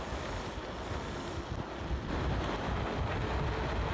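Wind buffeting the microphone of a camera riding on a moving mountain bike, a steady low rushing rumble.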